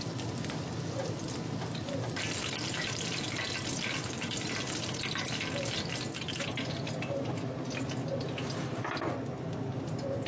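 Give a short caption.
Flour-dredged fish fillets frying in hot oil on medium-high heat.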